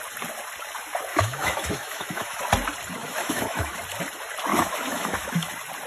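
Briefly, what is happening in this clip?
A dog swimming and wading through a shallow creek, splashing irregularly over the steady running of the stream.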